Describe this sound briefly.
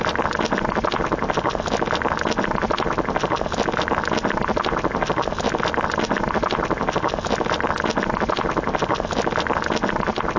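Water at a steady boil: dense, even bubbling that does not change.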